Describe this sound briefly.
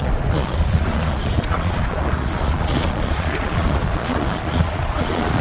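Strong wind buffeting the microphone with a heavy low rumble, over the steady wash of waves on storm-choppy water. A few faint ticks and knocks sound now and then.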